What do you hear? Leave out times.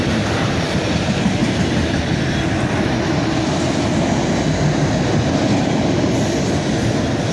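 Norfolk Southern manifest freight train's cars rolling past on the rails, a loud, steady noise throughout.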